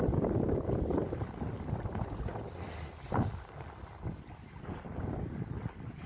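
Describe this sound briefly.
Wind buffeting the microphone and water rushing along the hull of a Cal 29 sailboat close-reaching in about fifteen knots of wind.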